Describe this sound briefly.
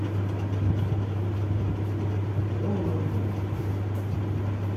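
Steady low hum over a hiss of room noise.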